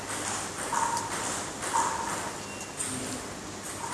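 Footsteps of court shoes on a hard indoor floor, with a couple of short squeaks about one second and two seconds in.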